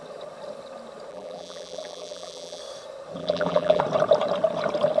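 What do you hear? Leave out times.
Scuba diver breathing through a regulator underwater.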